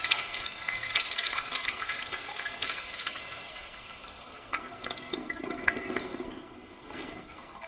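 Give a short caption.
Kohler Dexter urinal flushed by a Sloan Royal low-consumption flushometer, rated at one gallon per flush.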